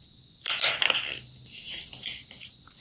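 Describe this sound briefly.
A square of kami origami paper being folded by hand.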